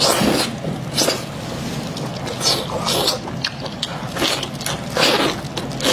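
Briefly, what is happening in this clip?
Close-miked wet eating of a saucy piece of sheep tripe: a dozen or so sharp slurps and smacks at irregular intervals, over chewing.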